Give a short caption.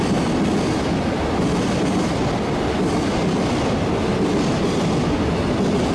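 Freight train running past on the tracks: a steady, continuous rumble of wheels on rail, a bit noisy.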